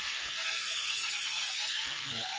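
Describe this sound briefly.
Electric animal clippers buzzing steadily as they shave the fur around a dog's wounds.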